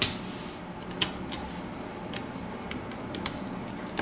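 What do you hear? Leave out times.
Irregular clicks and taps of a Xiaomi Pocophone F1's plastic middle frame and small tools being handled and pressed into place during reassembly, over a steady low hum.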